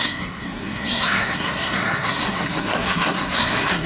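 Light rustling and scattered soft taps of hands picking over moringa flowers on a woven bamboo tray, with a few faint bird chirps.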